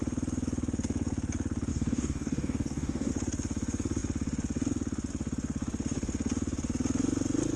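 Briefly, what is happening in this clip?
Dirt bike engine running under way on a rough trail, the engine note rising and falling with the throttle.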